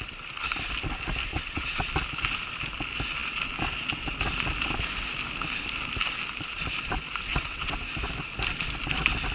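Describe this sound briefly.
Mountain bike rolling down a dirt forest singletrack: tyre noise on earth and leaves with frequent small knocks and rattles from the bike over bumps, under a steady high buzz.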